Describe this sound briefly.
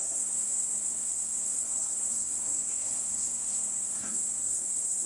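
Steady high-pitched chorus of insects chirring in woodland.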